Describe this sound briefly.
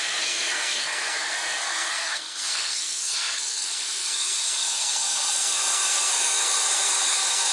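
A loud electric machine motor running steadily.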